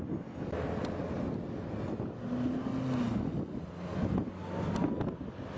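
Wind buffeting the microphone over city street traffic, with vehicles driving along the road below. A short steady tone sounds about two seconds in, and a few sharp knocks come near the end.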